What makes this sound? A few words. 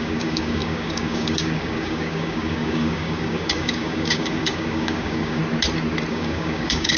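knife scraping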